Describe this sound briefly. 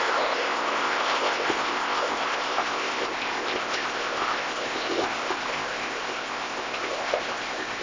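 Shallow stream running over rocks, a steady rush of water.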